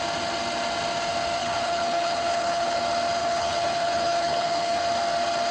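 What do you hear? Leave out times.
1977 Ikeda RM-1375 radial arm drill press running its spindle at 1,000 RPM, a steady mechanical whine over a constant whirr from the spindle drive.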